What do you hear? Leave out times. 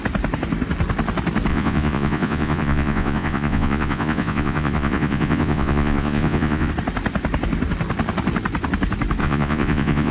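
A Mil Mi-8/Mi-17-type helicopter flying, its main rotor beating in a fast, steady chop over the engine rumble.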